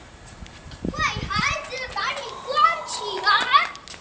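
A young child's high-pitched excited squeals and cries, a string of short calls that rise and fall in pitch, starting about a second in.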